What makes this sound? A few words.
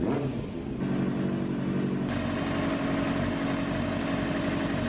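motorcycle engine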